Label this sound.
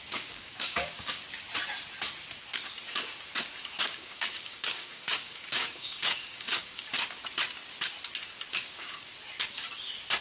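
shovel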